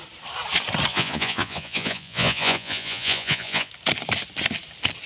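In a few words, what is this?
fish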